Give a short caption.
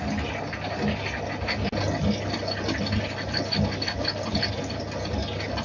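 Metal shaper running and planing steel angle iron.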